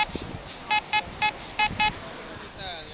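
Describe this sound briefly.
Fisher F22 metal detector beeping in short, repeated, steady tones, signalling a buried coin.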